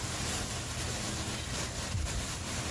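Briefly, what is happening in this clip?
Thin clear plastic bag crinkling and rustling continuously as hands handle it, with many small sharp crackles.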